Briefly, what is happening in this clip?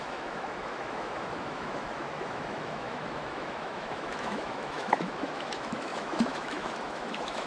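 Shallow trout stream flowing over rocks, a steady rushing of water.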